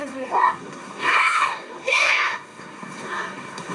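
Children shrieking and squealing at play: several high-pitched cries that rise and fall, the loudest two about a second and two seconds in.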